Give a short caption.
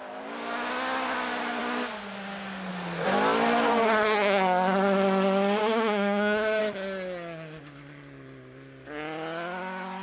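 Rally cars at full throttle on a gravel forest stage, engines revving hard and changing up through the gears as they pass. There are two long loud passes, with shorter snatches of other cars cut in between.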